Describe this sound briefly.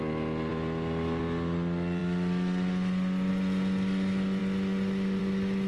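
Gladiator 9.8 hp outboard motor running at speed during its break-in, pushing an inflatable boat.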